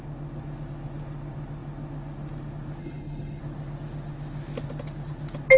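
Steady low hum in a stationary car's cabin. About five seconds in, the first loud beat of a hip-hop track starts through the car speakers from the newly paired Bluetooth stream.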